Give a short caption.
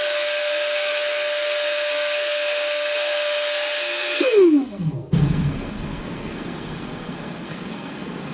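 Black & Decker heat gun switched on.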